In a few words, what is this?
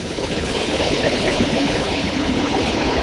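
steam train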